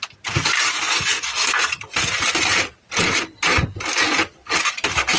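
Cut plastic-bottle pieces being handled: a series of short crinkling, rustling noises with brief pauses between them.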